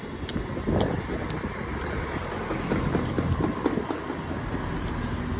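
Wind buffeting a phone microphone outdoors, a gusty low rumble, mixed with the sound of street traffic.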